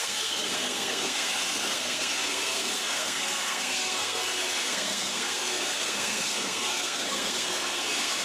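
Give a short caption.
Electric sander with a dust-extraction hose grinding old epoxy laminate off a wooden boat hull. It runs as a steady gritty rasp, with a motor whine that sags and rises as the pressure on the hull changes.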